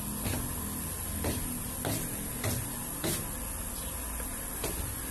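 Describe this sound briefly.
Footsteps on wooden floorboards: a series of light knocks at walking pace, over a steady hiss.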